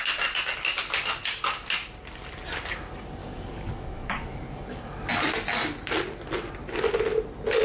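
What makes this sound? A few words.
cocktail shaker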